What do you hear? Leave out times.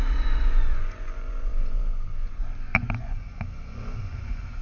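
Arctic Cat 550 ATV engine running on tracks through snow, its pitch easing down.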